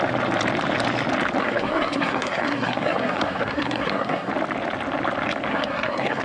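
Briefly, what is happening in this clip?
Plantain and cassava boiling in a large aluminium pot: steady bubbling.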